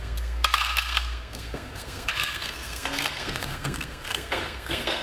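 Coins clinking and small items being handled at a shop counter during payment: irregular clicks and short rustling bursts, with a low hum that fades out about one and a half seconds in.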